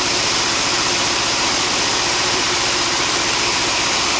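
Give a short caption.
Sawmill machinery engine running steadily and loud.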